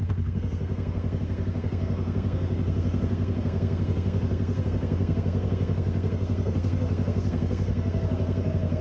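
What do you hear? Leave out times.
Yamaha YZF-R25 parallel-twin engine through a Tiger aftermarket exhaust, held at steady revs for most of the time.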